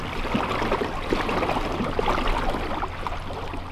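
Water lapping and trickling against the hull of a moving kayak, many small irregular splashes, over a steady low rumble.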